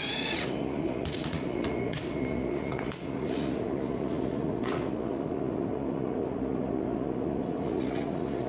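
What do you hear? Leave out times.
Cordless impact driver driving a screw into a wooden box panel.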